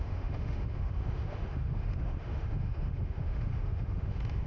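Loud, steady rumble and rush of a moving toy train, with wind buffeting the microphone.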